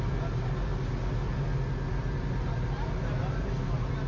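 Diesel passenger train idling at the platform: a steady low engine hum, with voices talking over it.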